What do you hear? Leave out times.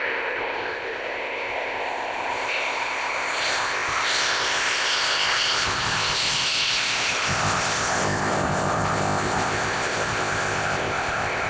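Airliner's engines on a wet runway.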